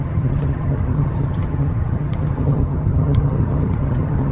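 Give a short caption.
Heard from inside the cabin, a 2012 BMW 535i (F10) driving at speed: steady tyre and road rumble with the turbocharged 3.0-litre straight-six humming underneath, the sound easing off briefly a few times.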